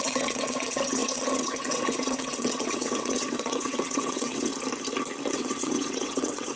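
Brewed green tea pouring in a steady stream from a kettle spout into a large glass swing-top jar, splashing into the tea already in the jar.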